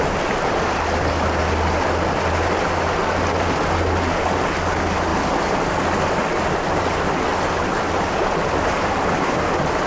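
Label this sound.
river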